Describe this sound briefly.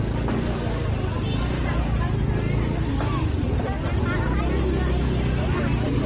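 Street market ambience: a steady low rumble of traffic under scattered voices of vendors and shoppers, with a few sharp knocks.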